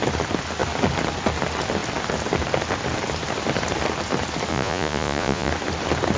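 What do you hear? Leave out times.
Steady rain falling, many close drops ticking on wet tent fabric and the leaves around it.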